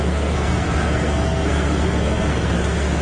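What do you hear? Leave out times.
John Deere 450J crawler dozer's diesel engine running steadily while the machine works.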